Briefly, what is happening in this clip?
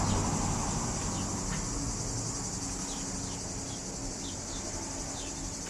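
Steady high-pitched insect chorus, crickets or similar, with scattered short chirps.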